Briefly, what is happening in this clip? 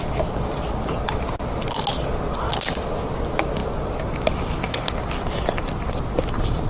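A golden retriever chewing on a stick: irregular crunches and sharp cracks of wood.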